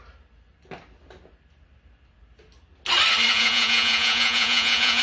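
GY6 125cc scooter engine turned over on its starter with the spark plug out and a compression gauge in the plug hole, cranking steadily for about three seconds starting a little after halfway through. This is a dry compression test that reads 100 PSI; the reading rises with oil added, which the mechanic takes for worn piston rings.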